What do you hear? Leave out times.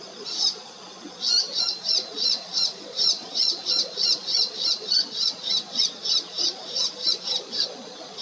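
Bull-headed shrike giving its territorial call.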